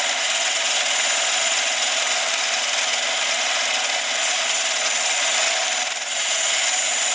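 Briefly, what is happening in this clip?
Mini lathe boring out an aluminium part with a boring bar, cut dry.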